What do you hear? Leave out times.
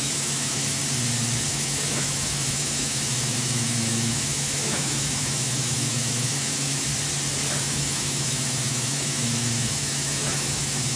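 Mori Seiki MT2000 multi-axis CNC lathe running with a chuck spinning.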